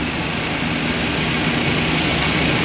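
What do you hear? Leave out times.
Nine-head wood moulding sanding machine running: a steady motor hum under a steady whirr.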